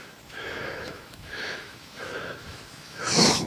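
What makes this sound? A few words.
breathing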